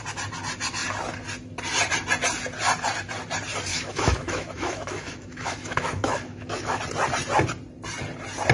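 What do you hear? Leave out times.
Wire balloon whisk mixing flour, milk powder and egg into pancake batter in a large bowl: continuous rapid scraping and rubbing of the wires against the bowl and through the thick mix, with a few brief pauses.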